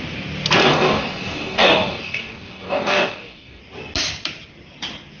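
Hand tools working the cylinder-head bolts of a Hino J08E diesel engine during the first 7 kg torque stage: a few short scraping bursts of the wrench and socket, then several sharp metal clicks near the end.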